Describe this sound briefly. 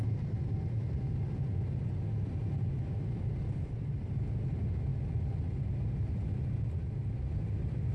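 Boeing 747-8i's four GEnx-2B turbofans and airframe heard from inside the cabin over the wing during the takeoff roll.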